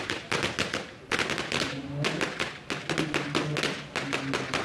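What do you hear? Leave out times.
Firecrackers going off on the ground.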